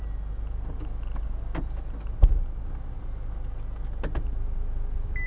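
2016 Buick Cascada's power soft top closing: the motorised mechanism running, with clicks, a louder thump about two seconds in, and a short beep near the end.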